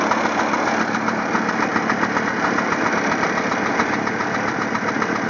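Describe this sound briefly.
Vintage two-stroke snowmobile engine running steadily at idle, with no revving.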